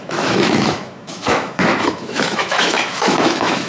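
Cardboard box being opened by hand, its flaps and paper packing rustling, with a few sharp snaps and scrapes, the loudest about one and a half seconds in and again near three seconds.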